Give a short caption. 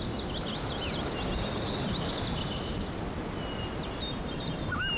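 Birds chirping faintly over a low, steady outdoor background hiss.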